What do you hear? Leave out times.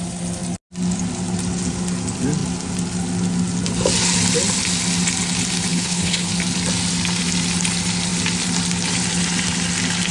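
Onion and garlic sizzling in hot oil in a stainless pot.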